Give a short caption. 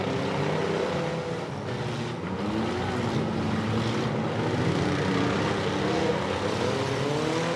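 Several demolition derby minivan, mini truck and SUV engines revving up and down over one another as the vehicles drive at each other in the arena, over a steady din of metal and crowd noise.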